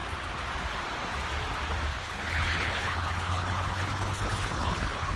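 Road traffic going by: a steady wash of traffic noise over a low engine hum, swelling as a vehicle passes about halfway through. A brief hummed 'mm' from a voice right at the start.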